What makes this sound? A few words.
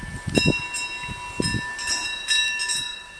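bell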